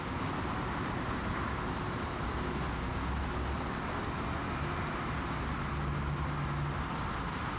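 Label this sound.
traffic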